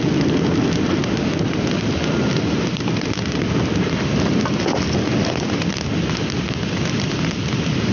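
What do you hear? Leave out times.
Open wood fire of twigs and branches burning, with frequent sharp crackles and pops over a steady rushing noise.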